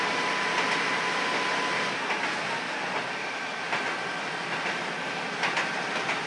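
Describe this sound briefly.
Onboard running sound of a JR Kyushu KiHa 125 diesel railcar under way, heard from a seat directly above its diesel engine with the window slightly open. The engine and wheels run steadily.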